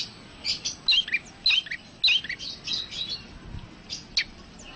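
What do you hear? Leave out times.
Long-tailed shrike (pentet/cendet) singing: rapid runs of short, sweeping whistled notes in phrases with brief pauses.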